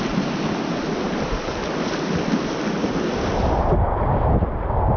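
Whitewater rushing and splashing around a kayak as it runs through river riffles. About three and a half seconds in, the sound turns duller with a low rumble of buffeting on the microphone.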